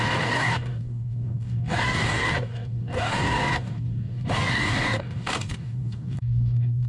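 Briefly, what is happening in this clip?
Juki sewing machine stitching in about seven short stop-start bursts.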